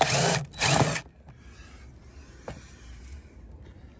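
Cordless impact driver running in two short bursts, about half a second each, backing the last screw out of a car door trim panel. A light click follows near the middle.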